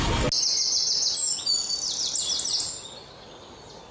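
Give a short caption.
Bird chirping.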